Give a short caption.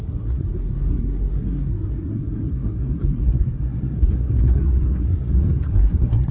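Steady low rumble of a moving vehicle, swelling and easing a little now and then, with faint scattered ticks.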